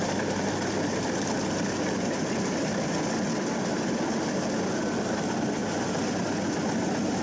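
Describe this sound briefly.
Kubota DC70 combine harvester's diesel engine running steadily, a constant low hum over machinery noise.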